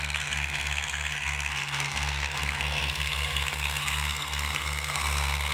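Diesel tractor engines running steadily under load as the tractors pull tillage implements through a wet field, with a low pulsing rumble and a constant hiss of rain.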